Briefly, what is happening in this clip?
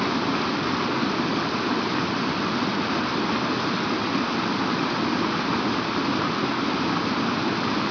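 Water of a mountain stream flowing over rocks: a steady, unbroken rushing.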